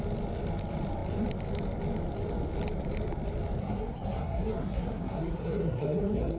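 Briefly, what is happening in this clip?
Wind noise on the microphone of a camera carried on a bicycle moving at about 10 mph: a steady low rush with a faint hum held underneath.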